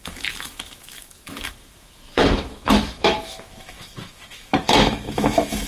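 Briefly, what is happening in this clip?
Kitchen handling sounds: a spatula working thick cake batter in a bowl with faint clicks.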